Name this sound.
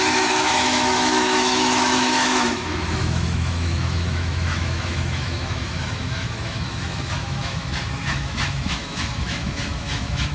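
steam train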